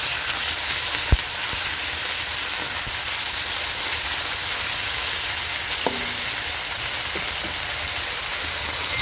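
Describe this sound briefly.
Strips of chicken frying in hot oil with garlic and red onion, a steady sizzle, stirred now and then with a spatula.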